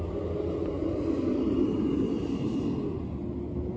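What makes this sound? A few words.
engine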